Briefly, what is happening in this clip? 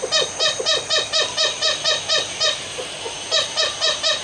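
Two lesser bushbabies (Galago moholi) giving loud aggression calls at each other.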